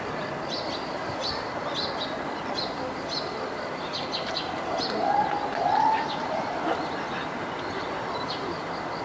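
Small birds chirping over and over in short high notes, over steady background noise; a single sharp click about five and a half seconds in.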